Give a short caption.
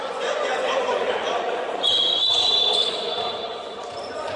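Indoor basketball game sound in a reverberant sports hall: a basketball bouncing on the hardwood court, with voices of players and the bench calling out.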